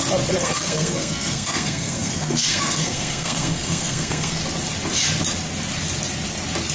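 Tabletop wet grinder running, its stone rollers grinding soaked rice in a steel drum: a steady motor hum with a wet swishing scrape and a few louder swishes along the way. This is the first stage of making the batter, rice ground alone before the urad dal is added.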